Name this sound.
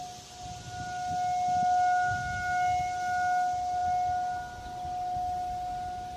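siren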